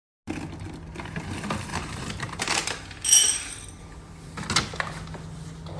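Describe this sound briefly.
Dry dog kibble poured from a plastic scoop into a ceramic bowl, rattling in a few short pours.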